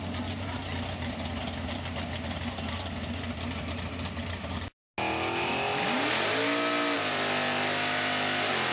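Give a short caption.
Street-race cars' engines idling with a steady low rumble.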